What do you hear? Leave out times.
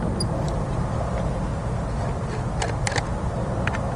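Steady low rumble in the background.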